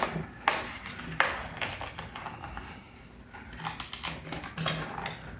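Plastic bottom cover of an Acer Predator Helios 300 laptop being pried off by hand, its snap-fit clips giving a series of sharp clicks as they release one by one.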